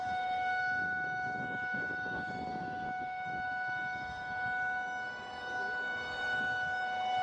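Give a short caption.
Federal Signal 2001-SRN rotating tornado siren sounding its steady alert signal: one unbroken tone held at a constant pitch.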